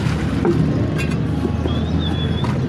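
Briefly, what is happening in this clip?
Small steel trowel scraping and scooping sand-and-cement mix, with scattered sharp clicks as the trowel meets grit and the pit's edge.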